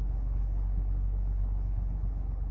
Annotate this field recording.
We are lost, and found this completely impossible to access place. The paths are completely closed with brambles and swamps. Here, we make a break. A big boat is passing by quicly on the Seine river, this makes big waves.